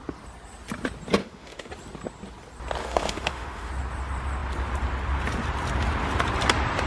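Clicks and rustles of camping gear being handled and packed, then the rush and low rumble of a car on a nearby road, growing steadily louder.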